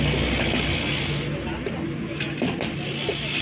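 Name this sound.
digging tools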